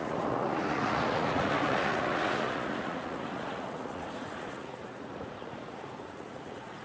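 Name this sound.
traffic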